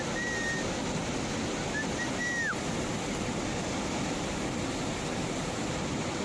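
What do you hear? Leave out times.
Steady rush of a river flowing over a stony bed.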